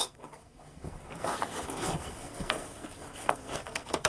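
Plastic buckles clicking and nylon webbing and fabric rustling as a bag is clipped onto a barrel's straps. A sharp click comes just after the start, then a few smaller clicks later among the rustling.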